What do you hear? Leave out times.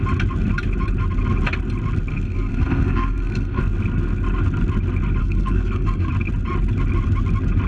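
Fiat Palio rally car's engine heard from inside the cabin, running hard under load through the gears on a gravel stage, with the rumble of tyres and loose stones on the road.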